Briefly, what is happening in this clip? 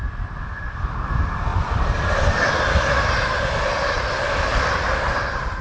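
An electric passenger train running past on the track: a steady high whine as it approaches.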